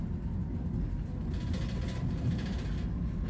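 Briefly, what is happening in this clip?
Tatra T4D tram running along the track, heard from inside the car: a steady low rumble of wheels and running gear, with a few short bursts of rattling noise.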